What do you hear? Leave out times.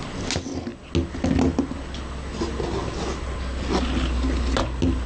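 Handling sounds of a Toshiba 803T clamshell phone on a wooden table: a scattered series of sharp plastic clicks and knocks as the phone is flipped open and moved about.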